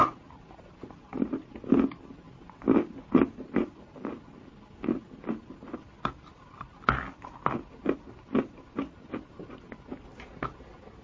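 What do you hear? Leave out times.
Close-up crunching of a hard, crumbly chalk bar moulded like a chocolate bar: a few sharp snaps as pieces are bitten off.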